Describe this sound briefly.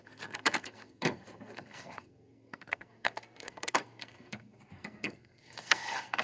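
Scissors snipping through stiff clear plastic clamshell packaging, with the plastic crackling as it is pulled open.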